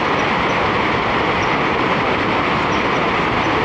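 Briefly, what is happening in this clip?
Steady rushing noise of a tall plunge waterfall falling into a deep gorge, unbroken and even in level throughout.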